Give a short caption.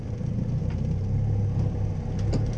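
Engine running steadily.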